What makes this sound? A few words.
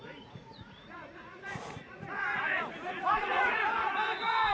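voices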